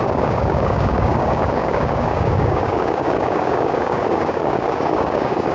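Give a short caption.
Steady heavy rain falling on a tent, an even hiss throughout.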